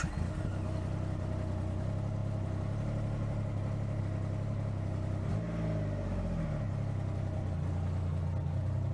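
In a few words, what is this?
motorcycle engine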